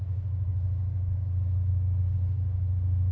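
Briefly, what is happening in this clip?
EMD GP20 diesel locomotives approaching, their engines a deep steady rumble that grows steadily louder as the train nears.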